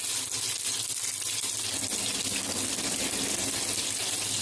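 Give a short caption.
Masala-battered fish pieces frying in hot oil in a kadai: a steady sizzle with fine crackling.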